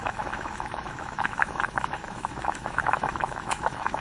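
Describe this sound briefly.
Electric kettle heating water: faint, irregular crackling and ticking from inside the kettle.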